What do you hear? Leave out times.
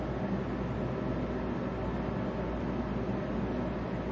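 Steady electric buzz of a small handheld vibrating facial beauty bar held against the jaw, running without change.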